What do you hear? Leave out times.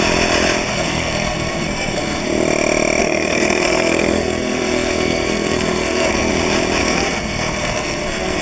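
Honda Dax moped's small four-stroke single-cylinder engine running under way.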